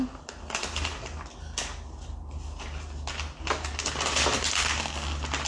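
Light, irregular clicks and taps of small wooden kit pieces and rubber rings being handled on a tabletop as rubber rings are stretched over the tabs of a wooden box.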